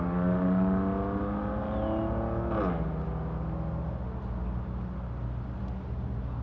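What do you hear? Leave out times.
Car engine accelerating hard.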